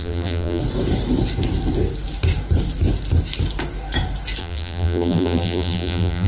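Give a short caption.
Wire whisk beating wet gram-flour batter in a ceramic bowl: quiet sloshing of the batter with many light clicks as the wires tap the bowl.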